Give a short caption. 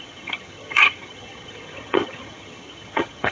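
Irregular sharp clicks and taps of a small flat screwdriver tip picking the silicone coating off around components on a washing-machine control circuit board, about seven in all.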